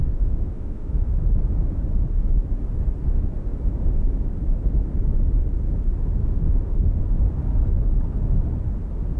芳苑鄉, Changhua County - The sound of the wind
The sound of the wind, Cold weather, Birds sound, Windy
Zoom H6 MS+Rode NT4
Fangyuan Township, 芳苑海堤, 8 March 2014